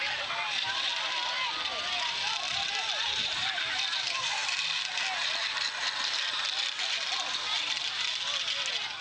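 Many children's voices shouting and chattering at once, overlapping throughout.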